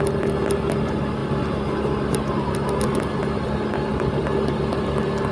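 Small motor scooter engine running steadily at cruising speed, a steady hum with wind and road noise and a few faint ticks.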